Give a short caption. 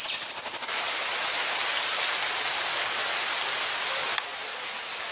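Insects trilling.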